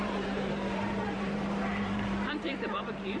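Indistinct background chatter of several voices over a steady low hum. About two and a half seconds in, the hum and chatter dip for about a second, leaving a few clearer voice sounds, then return.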